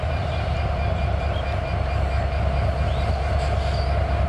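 Bangladesh Railway EMD diesel-electric locomotive running steadily: a deep, even rumble with a steady mid-pitched drone above it.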